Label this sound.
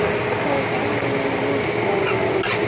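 stir-fry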